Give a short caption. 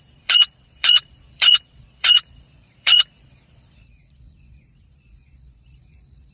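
Grey francolin calling.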